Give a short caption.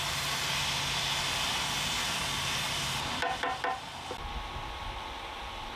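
Vegetables sizzling in a cast-iron skillet, with scattered clicks of a spatula stirring against the pan.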